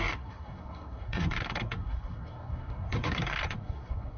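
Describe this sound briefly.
Plastic radiator drain petcock being screwed back in by hand.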